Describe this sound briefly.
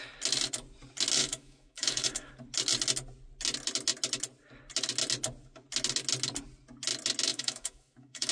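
The clockwork of a locomotive's registering speedometer being wound up.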